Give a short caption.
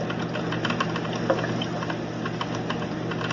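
Single-serve drip coffee maker brewing after being switched on: scattered small clicks and pops over a low steady hum.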